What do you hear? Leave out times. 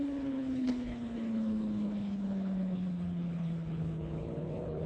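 Sportbike engine heard from the rider's seat, with wind rushing over the microphone.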